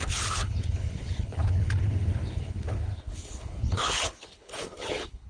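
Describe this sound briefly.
Steel trowel scraping stucco mortar across metal lath while the first coat goes on: a run of continuous rasping strokes.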